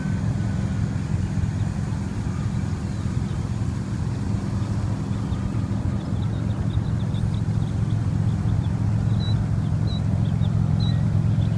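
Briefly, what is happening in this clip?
Pickup truck engine running with a steady low drone as the truck drives along a gravel road.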